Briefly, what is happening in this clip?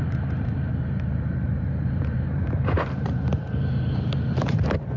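Diesel locomotives at the head of an approaching freight train, a steady low engine drone that grows gradually louder as they near, the engines working hard under dark exhaust. Several sharp clicks stand out above the drone.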